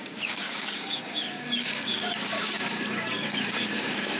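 Leaves and stems rustling and snapping as betel leaves are picked by hand, with short, high, falling bird peeps repeating throughout.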